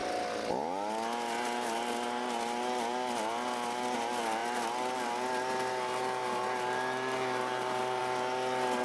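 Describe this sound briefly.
Husqvarna 125BV blower-vac's small two-stroke engine running at high speed, with the vacuum tube held to dry leaves.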